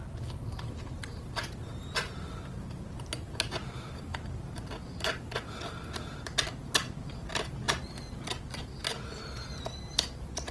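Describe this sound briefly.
Irregular sharp clicks and cracks of blue swimming crab shell being picked apart with a metal spoon and fingers and chewed, over a low steady rumble.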